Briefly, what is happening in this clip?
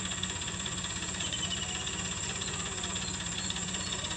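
Steady low mechanical drone with a fast even pulse, like a running engine, under a constant high-pitched tone and a few faint chirps.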